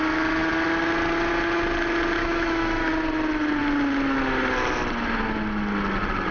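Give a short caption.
2003 Yamaha R1's inline-four engine running hard on track.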